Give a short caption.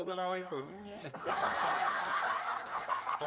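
A voice with drawn-out, gliding pitch.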